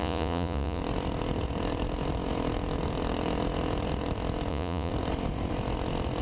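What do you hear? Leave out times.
Honda CRF250L's single-cylinder four-stroke engine running at low speed under a steady rumble of riding noise.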